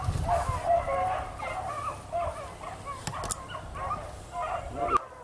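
A pack of beagles baying in chorus while running a rabbit on its scent, many voices overlapping. The baying cuts off suddenly near the end.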